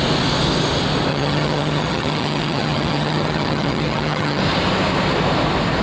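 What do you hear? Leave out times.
InterCity 125 HST with Paxman Valenta-engined class 43 power cars passing: the diesel engine drones under the rumble of the wheels and coaches.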